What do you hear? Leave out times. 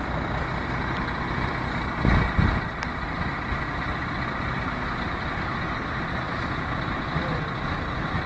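Steady rumble of a row of parked lorries idling.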